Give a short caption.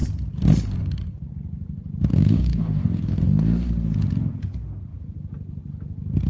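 Nissan 240SX's KA24DE four-cylinder on individual throttle bodies revving up and down again and again as the car drifts on snow.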